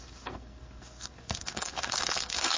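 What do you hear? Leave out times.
A foil trading-card pack wrapper being torn open and crinkled by hand. There are a few light handling clicks first.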